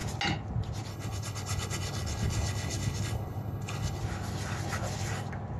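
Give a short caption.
A small hand brush scrubbing the rotted wooden handle of an old masonry trowel.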